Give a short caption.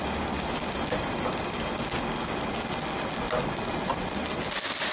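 Butter sizzling faintly in a frying pan.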